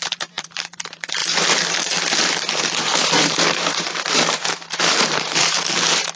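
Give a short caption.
Plastic yarn packaging crinkling and rustling as it is handled and unwrapped, in long stretches.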